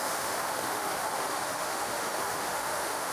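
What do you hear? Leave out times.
A 1200 W fiber laser cutting 10 mm carbon steel: a loud, steady hiss of assist gas jetting through the cutting head's nozzle into the kerf, with a faint steady tone underneath.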